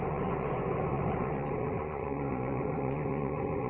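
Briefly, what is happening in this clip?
Diesel engine of a Demag truck-mounted mobile crane running steadily, its pitch shifting slightly a couple of times.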